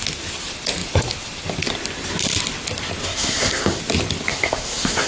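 Hands handling and posing a plastic NECA RoboCop action figure with its jetpack: scattered light clicks, taps and rustles of plastic parts and fingers.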